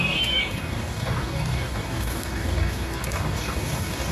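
Street-stall background: a horn-like beep in the first moment, over a steady hiss and low rumble.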